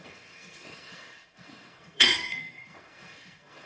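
A single sharp metallic clink of gym weights, about two seconds in, with a brief ringing tone after it, over faint gym background noise.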